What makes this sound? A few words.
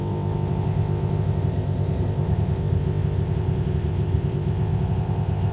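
airplane engine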